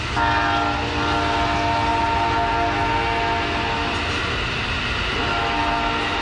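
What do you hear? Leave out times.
Amtrak passenger train's locomotive air horn sounding a chord in a series of long blasts.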